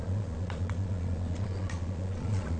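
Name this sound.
camera flash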